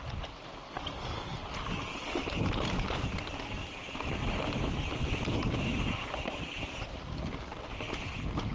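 Mountain bike rolling over a rough dirt and rock trail: tyre noise with repeated knocks and rattles of the bike over bumps, louder in clusters, and wind on the microphone.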